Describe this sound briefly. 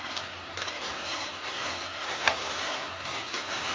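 Rustling of a folded nylon inflatable and its cardboard packaging being handled and pulled out of the box.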